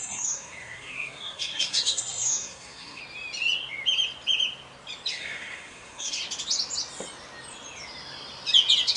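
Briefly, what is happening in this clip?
Wild birds calling and singing.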